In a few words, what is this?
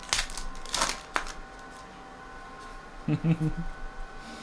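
card wrapper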